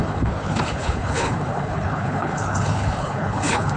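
Chef's knife cutting lime slices on an end-grain wooden cutting board: the blade rubbing through the fruit, with a few short knocks as it meets the wood. The cook calls the knife lousy and in need of sharpening.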